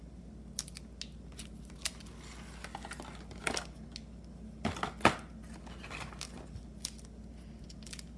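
Scissors snipping and a small plastic packet crinkling as it is cut open: scattered quiet clicks and rustles, with the sharpest snaps around five seconds in.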